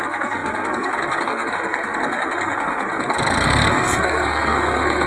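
Escorts Hydra 12 crane's diesel engine running steadily under load. A little under three and a half seconds in, it picks up into a deeper rumble, and a short knock follows about half a second later.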